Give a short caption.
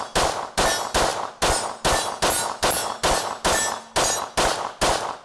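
A few light clicks.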